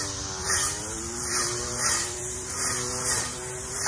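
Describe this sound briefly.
Battery-powered weed eater with a blade attachment running, its electric motor whining and rising and falling in pitch as its speed changes under load.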